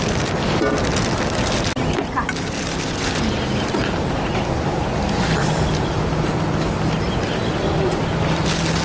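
French toast sticks and sausage sizzling on a hot portable propane griddle, a steady hiss, with a few light clicks and rustles as food is laid down. A low steady hum joins about five seconds in.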